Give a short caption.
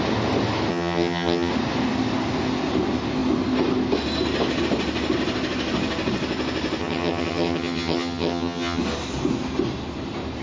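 A freight train of flatcars loaded with long welded rails, hauled by an EF65 electric locomotive, rolls past with a continuous rumble.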